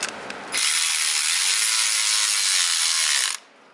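A few sharp ratchet clicks, then a cordless electric ratchet spins for about three seconds driving in a fastener, with a faint motor whine, and stops abruptly.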